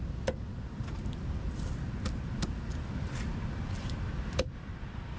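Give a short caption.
A long fish-cutting knife chops through fish onto a wooden block, giving irregular sharp knocks, over a steady low rumble of vehicle traffic.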